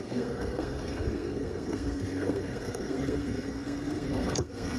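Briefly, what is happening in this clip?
Razor electric dirt bike being ridden on a dirt road: a steady running rumble.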